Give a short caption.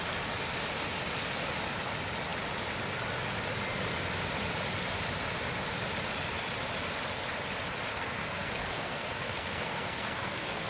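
Road traffic on a rain-wet road, with a steady hiss of tyres on the wet surface.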